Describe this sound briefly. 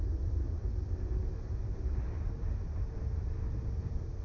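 Twin-engine widebody jet airliner on final approach, gear down: a low, steady rumble of its engines with a faint whine that rises slightly in pitch, mixed with wind buffeting the microphone.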